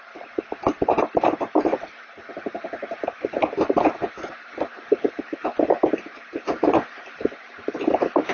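Typing on a computer keyboard: irregular runs of quick key clicks with short pauses between them, over a faint steady hum.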